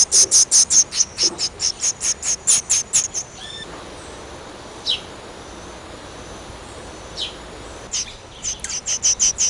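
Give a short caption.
Baby bird's begging calls.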